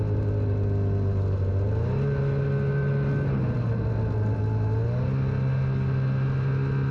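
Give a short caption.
Snowmobile engine running at low speed.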